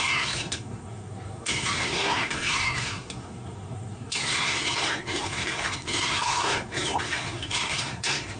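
Metal spatula stirring and scraping sugar and water around a metal karai to dissolve the sugar into syrup, in four bursts of strokes with quieter gaps. A single sharp clink of the spatula on the pan comes near the end.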